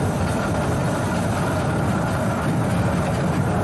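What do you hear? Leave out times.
Narrow-gauge locomotive running steadily along 2-foot-gauge track, heard from its cab: a continuous low rumble from the drive and the wheels on the rails, with a faint steady hum above it.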